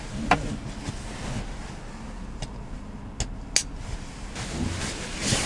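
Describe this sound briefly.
Sleeping bag, stuff sack and blanket being handled in a cramped camper: fabric rustling and rubbing, with scattered soft knocks.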